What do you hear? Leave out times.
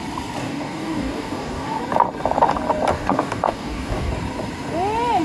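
Hollow bamboo putu molds clacking against each other and the wooden tray as they are handled.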